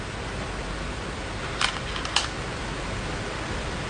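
Steady hiss of background noise, with two light clicks of Go stones against each other in the stone bowl about two seconds in, roughly half a second apart.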